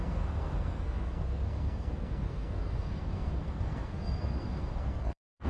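Steady low rumble of a moving vehicle, heard from inside. It cuts out completely for a moment near the end.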